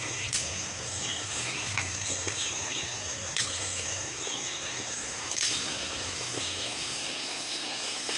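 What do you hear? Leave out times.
Dry twigs snapping by hand for kindling: about a dozen sharp, separate cracks. Behind them runs a steady high-pitched drone, with scattered bird chirps.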